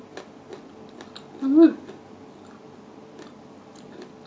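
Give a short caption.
A person biting and chewing firm, crunchy mango: faint scattered wet clicks of chewing.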